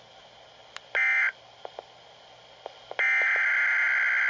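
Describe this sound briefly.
NOAA Weather Radio SAME alert data: three short buzzy end-of-message bursts.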